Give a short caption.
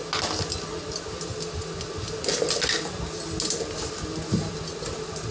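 Scattered light clicks and metallic clinks from hands handling a table fan's motor end cap and its wires while the wires are disconnected.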